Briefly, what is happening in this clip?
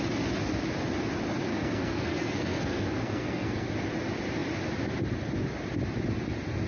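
Rough sea surf breaking on shoreline rocks, a steady rushing wash, with wind rumbling on the microphone.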